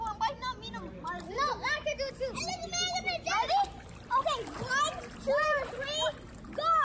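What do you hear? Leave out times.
Children's high-pitched voices calling out in short rising-and-falling cries, with water splashing as they play in a swimming pool.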